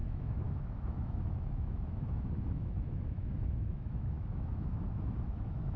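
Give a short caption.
Steady low rumble of wind buffeting a microphone mounted on the outside of a moving car, mixed with tyre and road noise inside a road tunnel.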